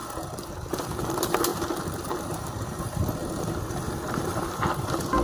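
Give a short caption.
Mountain bike ride noise on a loose dirt trail: tyres rolling over dirt and gravel, with scattered rattles and knocks from the bike over bumps.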